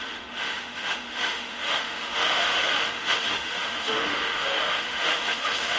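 Shortwave static from a Philco 38-116 radio's speaker as the dial is tuned down through the band near 10 MHz. It is a steady hiss with crackles and swells of noise that grows louder about two and a half seconds in, over a faint steady hum.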